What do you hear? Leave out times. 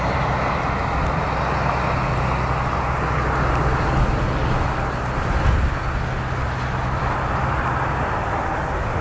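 Steady roar of a twin rear-engined regional jet landing and rolling out, mixed with wind rumbling on the microphone.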